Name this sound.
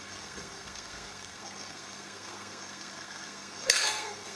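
plastic toy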